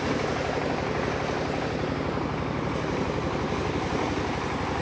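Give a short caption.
BRRI-model paddy drum thresher running steadily under power while rice stalks are fed into it: a loud, continuous machine drone with no breaks.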